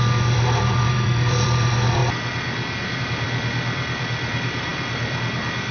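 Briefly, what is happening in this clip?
Wood lathe running with a steady motor hum while hand turning tools cut and scrape a spinning wooden crochet-hook blank, a rough shaving and scraping sound. The sound changes abruptly several times.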